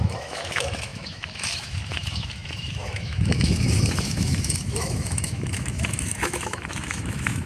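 Footsteps crunching on a gravel dirt road, an uneven run of short scuffs and crunches, over a low rumble that grows louder from about three and a half seconds in.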